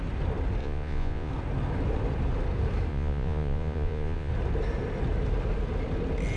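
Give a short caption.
Riding noise from a Scott Addict Gravel bike: steady tyre noise and wind on the handlebar-mounted camera's microphone as it rolls along at speed.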